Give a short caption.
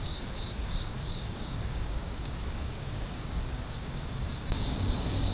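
Insects shrilling steadily in high summer heat.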